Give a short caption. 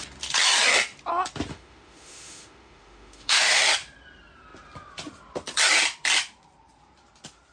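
Brown kraft paper being handled on a roll: a few light clicks.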